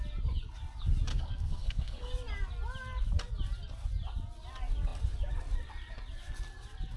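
Chickens clucking and calling in short repeated calls, with one longer held call near the end, over a steady low rumble.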